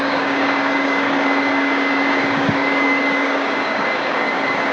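Steady rushing background noise with a steady low hum that stops about four seconds in, and a soft thump about halfway through.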